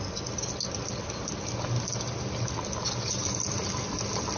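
Slices of steamed kothimbir vadi (gram-flour and coriander cake) deep-frying in hot oil in a kadhai: a steady sizzle full of small crackles and pops.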